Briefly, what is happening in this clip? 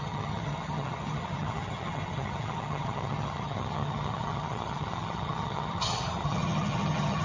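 Union Pacific diesel-electric locomotives running as they back slowly through the yard.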